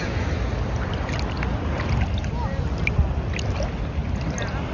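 Shallow seawater lapping and gurgling around a wader's legs, with scattered small ticks and bubbly blips over a steady low rumble.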